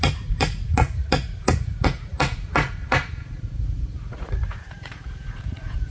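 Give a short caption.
Hammer blows on the joint of a bamboo crossbar and a wooden post.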